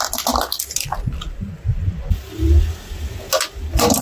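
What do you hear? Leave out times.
Plastic toys cracking and crunching under a rolling car tyre, in several bursts of sharp snapping with a low rumble from the tyre on asphalt.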